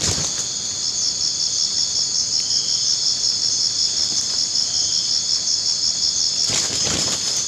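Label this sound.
rooster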